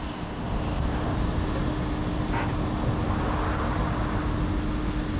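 Toyota Corolla Axio hybrid car moving slowly with a low rumble and a steady hum, and a single click about two and a half seconds in.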